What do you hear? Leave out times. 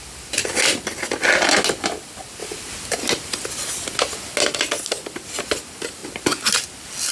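Hard plastic pieces being handled over a tray, making scattered sharp clicks and taps with short crinkly rustles.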